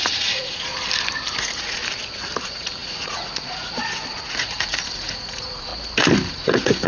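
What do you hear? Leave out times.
Gloved hands rubbing a thick tomato-paste marinade into a rack of raw beef ribs, making soft wet squelching and smearing sounds.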